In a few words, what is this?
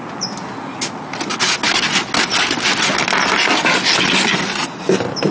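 styrofoam packaging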